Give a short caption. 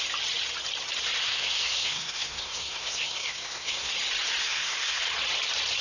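Shower running.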